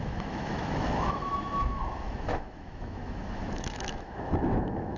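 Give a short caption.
Strong microburst wind and driving rain buffeting the microphone in a loud, steady rush, with several sharp knocks scattered through.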